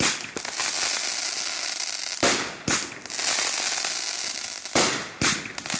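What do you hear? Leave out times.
Riding Shotgun 25-shot, 500-gram consumer fireworks cake firing.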